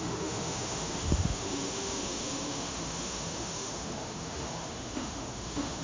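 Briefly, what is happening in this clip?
Steady rumble and hiss of a busy subway station platform, with a crowd of commuters moving along it toward an escalator.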